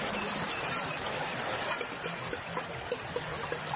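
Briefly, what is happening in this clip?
A rocky stream running steadily over stones, with many small splashes and drips as a hand splashes in the water at the edge.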